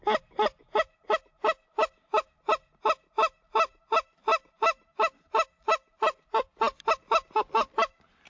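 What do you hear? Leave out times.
Canada goose honks, one at a time and loud.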